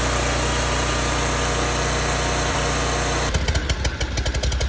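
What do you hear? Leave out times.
Briggs & Stratton Vanguard 37 hp EFI V-twin on a zero-turn mower running steadily just after its high-pressure fuel pump was replaced.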